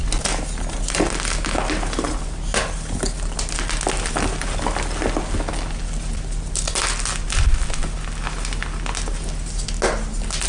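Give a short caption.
Fresh white gym chalk blocks being crushed and squeezed by hand: a soft, powdery crumbling with frequent sharp cracks and snaps as the blocks break apart into chunks and powder.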